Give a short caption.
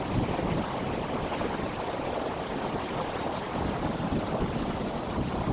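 Sea waves breaking and washing over shoreline rocks.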